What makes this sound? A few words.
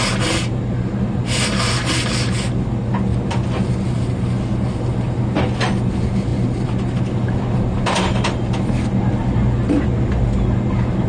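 tissue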